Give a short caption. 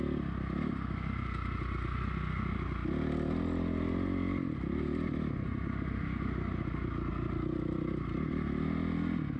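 2006 Honda CRF450R's single-cylinder four-stroke engine under way on a dirt trail, its pitch rising and falling with the throttle.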